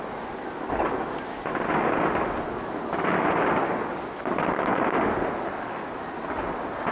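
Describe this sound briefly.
Aerial firework shells bursting in quick succession during a display's finale.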